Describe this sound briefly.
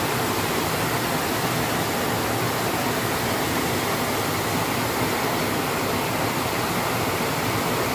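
Steady rush of a small waterfall pouring over a stone weir into a river pool.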